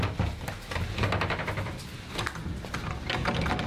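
Rapid knocking and rattling on a wood-framed glass door, in several quick bursts, over a low rumble of camera handling.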